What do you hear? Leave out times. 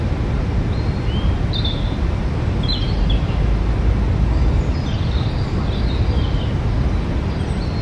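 Small birds chirping in short, scattered high phrases over a steady low background rumble.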